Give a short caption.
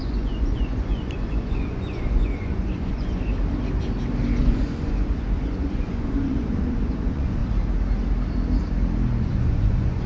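QSY diesel-electric locomotive at the head of a container freight train approaching.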